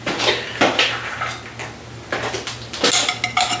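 Metal tooling being handled at a lathe: a series of light metal clinks and knocks, a few in the first second and a cluster near the end, the loudest right at the end.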